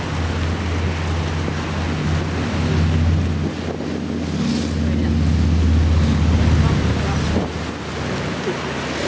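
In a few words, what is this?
wind noise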